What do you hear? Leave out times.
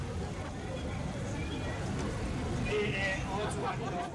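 Busy city-street background: indistinct voices of passers-by over the low rumble of road traffic.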